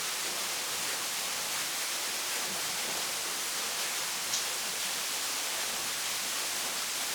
Koseška korita, Kobarid, Slovenia - Waterfall Brusnik
Waterfal Brusnik in a gorge.
Lom Uši Pro, MixPreII
Slovenija